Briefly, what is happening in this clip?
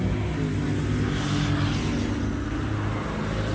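Street traffic: vehicle engines running close by.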